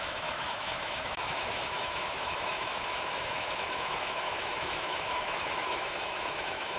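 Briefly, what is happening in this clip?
Horizontal band sawmill running, a steady high-pitched hiss with a faint whine, as its band blade works along a large hardwood beam. The sound changes abruptly a few times.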